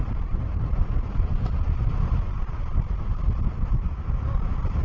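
Steady road and wind noise from a Mazda Roadster convertible driving fast with its top down, a heavy low rumble with no break.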